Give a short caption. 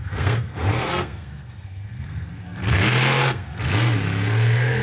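Monster truck engine revving hard in repeated short bursts.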